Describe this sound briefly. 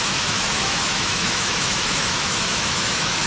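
Steady, even rush of falling water: a waterfall's roar.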